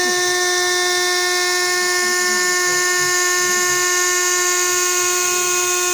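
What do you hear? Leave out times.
Small electric motor of a homemade toy helicopter spinning its rotor, a steady even whine.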